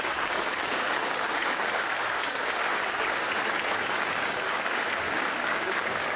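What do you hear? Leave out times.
Audience and performers applauding: dense, steady hand clapping with no rhythm.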